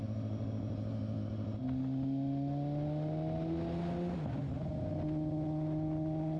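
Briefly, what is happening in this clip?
BMW S1000RR inline-four engine running at road speed.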